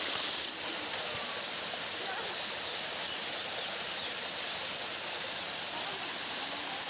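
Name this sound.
stream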